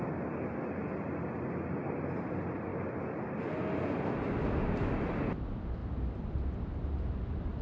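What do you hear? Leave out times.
Steady, even roar of city street traffic noise.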